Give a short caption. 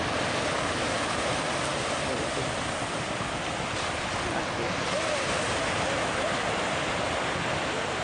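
Ocean surf breaking and washing on a beach, heard as a steady rushing noise, with wind buffeting the microphone.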